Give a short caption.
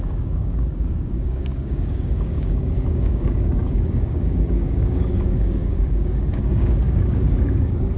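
Steady low rumble of a car driving along a narrow, patched road, with engine and tyre noise heard from inside the cabin.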